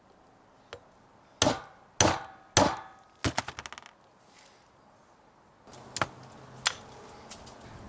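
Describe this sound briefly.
Brass hammer striking the steel yoke of a front axle shaft to drive a new U-joint's bearing caps into place.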